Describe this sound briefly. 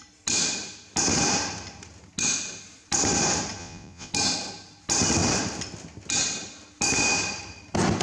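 Hammer blows on a chisel against the steel bearing locking collar of a Massey Ferguson 135 rear axle shaft, each strike ringing, to split the collar off.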